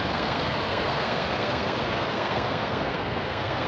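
Steady rushing of a fast, wide river running over rocks, an even roar with no break.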